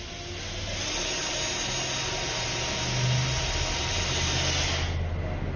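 Cordless drill-driver running under load into a melamine furniture panel, a steady whirr that builds about half a second in and stops about four and a half seconds in.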